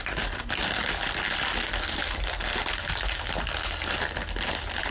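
Foil chip bag crinkling steadily as hands grip its top and pull it open.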